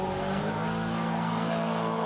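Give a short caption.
Drift cars' engines running at high revs, their pitch sweeping up and down, over a steady hiss of tyre noise.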